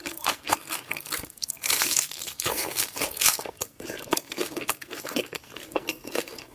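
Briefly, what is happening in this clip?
Close-miked eating of crisp-fried birria tacos: repeated crunching bites into the crispy tortilla and chewing, full of crackles, louder in a couple of stretches.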